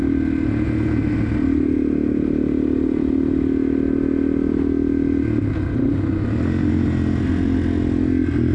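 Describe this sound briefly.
Yamaha TW200's air-cooled single-cylinder four-stroke engine running as the bike rides along.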